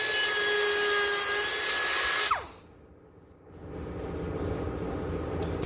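Power grinder running steadily at full speed with a high whine, switched off about two and a half seconds in, its pitch falling as it winds down. A quieter, lower, rough noise follows near the end.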